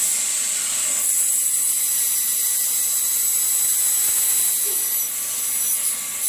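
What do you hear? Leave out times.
Band saw running with a steady high whine while small pieces of wood are fed through the blade and cut.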